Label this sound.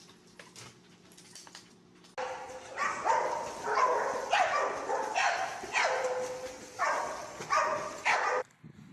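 dog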